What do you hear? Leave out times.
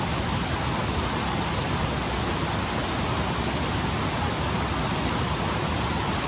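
Mountain stream rushing over rocks, a steady loud rushing of water.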